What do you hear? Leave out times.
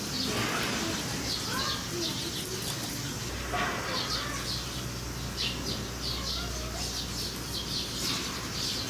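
Small birds chirping again and again over a steady low background hum.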